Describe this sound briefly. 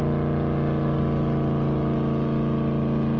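Boat engine running at a steady speed: an even, unchanging drone with no rise or fall in pitch.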